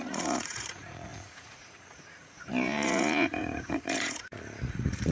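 Deep animal growls and moaning calls, several in a row, at a male lion's kill of a hippo; the longest and loudest comes a little past the middle.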